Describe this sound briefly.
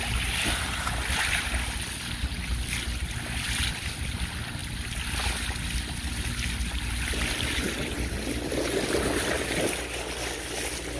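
Sailing trimaran's bow cutting through the water, its bow wave hissing and splashing in surges, with wind buffeting the microphone as a low rumble.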